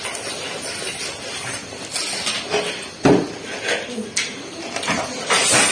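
Close-up eating sounds: chewing and lip smacking as rice is eaten by hand, with fingers scooping rice in metal woks. One sharp click stands out about three seconds in.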